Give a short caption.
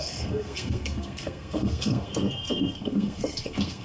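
Wet squelching of a silicone spatula working thick yogurt marinade over a whole chicken in a glass bowl, with scattered light clicks of the spatula against the glass.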